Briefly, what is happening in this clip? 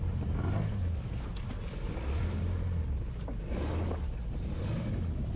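Small fishing boat's outboard motor running at low speed, with wind buffeting the microphone and water splashing against the hull, as a net is paid out over the side. A heavy, uneven low rumble runs throughout.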